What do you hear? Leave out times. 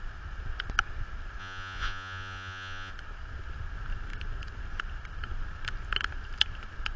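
Wind rumbling on the microphone over a steady background hum, with scattered light clicks and taps.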